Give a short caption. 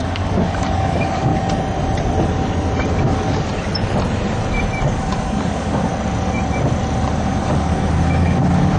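Car engine and road noise while driving.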